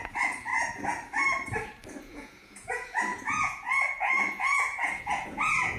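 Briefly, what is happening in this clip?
A twelve-day-old Aksaray Malaklı puppy whining.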